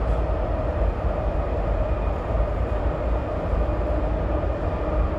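BART train running at speed, heard from inside the car: a steady low rumble with a constant whine over it.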